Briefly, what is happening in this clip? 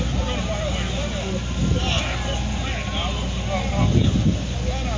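Indistinct voices of coaches, players and onlookers calling and talking at a distance, over a steady low rumble.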